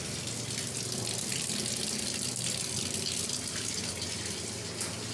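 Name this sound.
water tap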